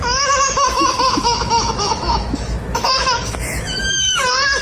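A baby laughing hard: high-pitched, pulsing peals of laughter in three bouts with short breaks between them.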